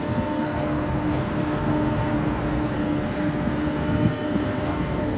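Steady drone of motor vehicle engines running, with a constant low hum over a wash of traffic noise.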